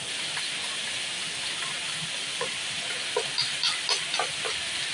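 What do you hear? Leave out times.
A fork stirring and whisking egg and grated cheese in a stainless steel bowl, with a few light, scattered clinks of the fork against the metal over a steady faint hiss.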